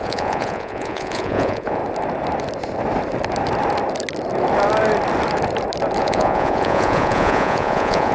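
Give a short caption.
Heavy wind buffeting the microphone of a helmet camera on a mountain bike descending a wet, muddy trail in a storm, with many small clicks and rattles from the bike over the rough ground.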